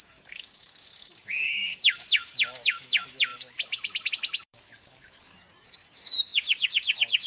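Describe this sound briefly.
A wren singing two loud phrases. Each opens with a few whistles or a hissy buzz and runs into a fast string of sharp repeated notes that quickens, with a short pause between the phrases.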